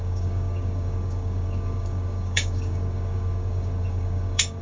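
Cutters snipping wires loose from a wiring bundle: two sharp snips, about halfway through and near the end, over a steady low electrical hum.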